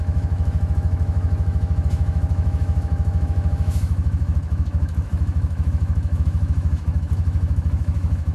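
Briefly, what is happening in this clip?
CF Moto Terralander 500 ATV engine idling steadily after a cold start.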